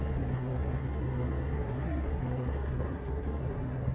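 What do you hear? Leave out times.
Heavy diesel truck engine, the Peterbilt's Cummins ISX15, idling steadily with an even low hum.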